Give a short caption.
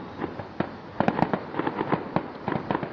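Aerial fireworks bursting one after another.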